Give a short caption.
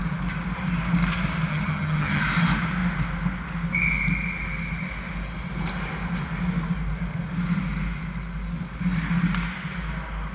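Ice hockey game in an indoor arena: a steady low hum under the scattered scrapes and knocks of play.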